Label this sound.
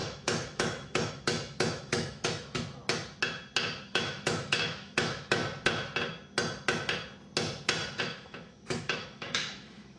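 hammer and anvil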